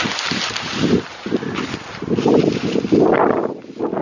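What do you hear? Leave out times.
Wind buffeting the microphone in uneven gusts while a person walks through alpine grass.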